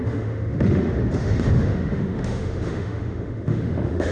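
A squash rally: the ball knocks sharply off the rackets and the court walls several times, at uneven intervals.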